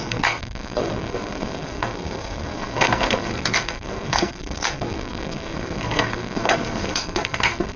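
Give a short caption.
Irregular clicks of front-panel pushbuttons being pressed on bench test instruments, some in quick clusters, as the Datron 1045 DC voltmeter's range is switched and the calibrator is set to the next range.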